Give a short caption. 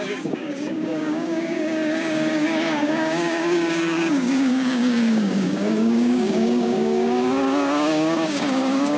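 Engines of small racing buggies on a dirt track, revving, the pitch rising and dropping with throttle and gear changes.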